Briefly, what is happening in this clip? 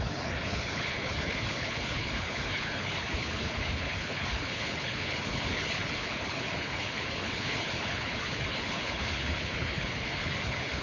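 Steady roar of a river in flood, swollen by typhoon rain, with irregular low rumbling from wind gusts on the microphone.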